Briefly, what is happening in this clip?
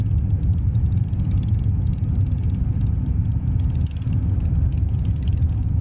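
Steady low rumble of engine and road noise heard from inside a moving road vehicle.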